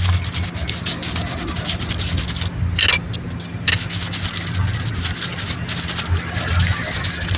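Hands rolling damp blanched grape leaves around filling, a faint soft patter and rustle of fingers on the leaves, with a small sharp click about three seconds in and another shortly after. A low steady hum runs underneath.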